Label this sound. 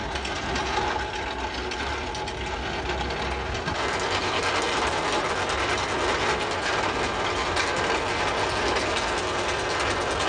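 anchor chain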